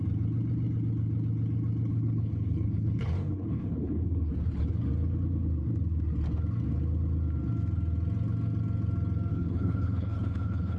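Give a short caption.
1999 Buick Century's 3.1 L V6 running loud and steady at idle through a straight-piped exhaust with no muffler.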